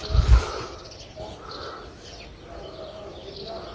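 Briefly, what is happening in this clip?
An arrow shot from a bow.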